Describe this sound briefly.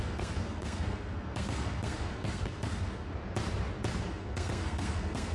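Daytime fireworks bursting in the air.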